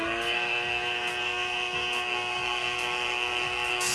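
XN8030 derma suction pore vacuum's pump whining loudly as its nozzle is drawn across the cheek. Its pitch climbs back up at the start and then holds steady. A crackling hiss joins near the end.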